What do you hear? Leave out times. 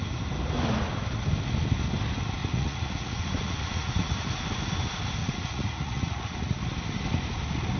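Wind rushing and buffeting over the camera microphone on a fast road-bike descent, a steady loud rumble throughout.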